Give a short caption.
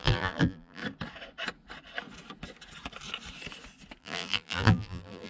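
Hard plastic scraping, rubbing and clicking as an aftermarket BMW E39 cup holder unit is worked against the dash opening.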